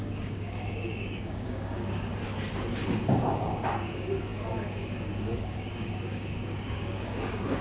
Berlin Tegel airport terminal D
early morning ambience at terminal D, Tegel airport.
Berlin, Germany, 16 April